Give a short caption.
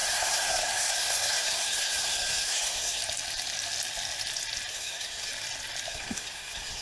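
Chopped red chillies sizzling in hot oil in a pot, after a single knock.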